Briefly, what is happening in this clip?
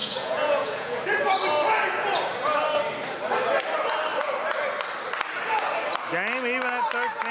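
Gym ambience: a basketball bouncing on the hardwood court amid many overlapping voices of players and spectators, echoing in a large hall, with a few brief high squeaks.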